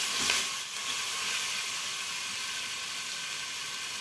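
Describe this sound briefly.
Kimchi and minced garlic frying in sunflower oil in a pot, a steady sizzle.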